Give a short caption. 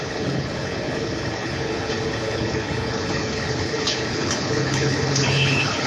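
A steady hum of background noise.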